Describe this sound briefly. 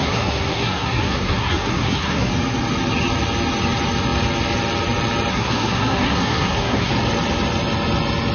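Multirotor agricultural spray drone's propellers humming steadily in flight, a few steady tones over a low rumble.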